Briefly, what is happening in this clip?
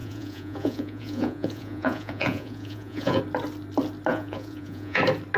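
A spatula stirring minced meat in a metal pot, with irregular knocks and scrapes against the pot and a steady low hum underneath. The meat is browning in oil and is stirred until its colour changes.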